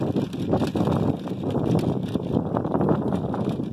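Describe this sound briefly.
Measuring wheel rolling along rough asphalt: a continuous rolling rumble with many small clicks and rattles.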